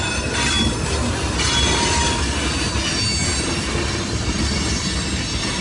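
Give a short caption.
Freight cars rolling past close by, their wheels squealing in long steady high tones over the rumble and clatter of the train.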